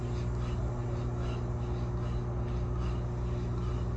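Quick, rhythmic breathing of a man doing push-ups, about two breaths a second, over a steady low room hum.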